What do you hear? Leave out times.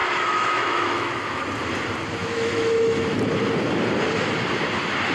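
Airbus A330 twin-jet airliner landing: its engines give a steady whine with several held tones on the approach and flare.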